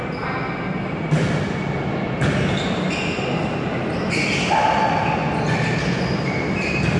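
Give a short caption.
Volleyball being hit during a rally.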